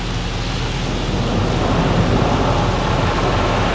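Soft-touch automatic car wash heard from inside the car: a steady rush of water and soap foam over the windshield over a low machinery hum, growing a little louder about halfway through.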